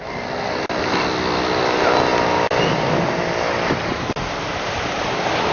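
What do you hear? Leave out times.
Vehicles driving through a flooded street: a truck's engine running and tyres swishing through floodwater.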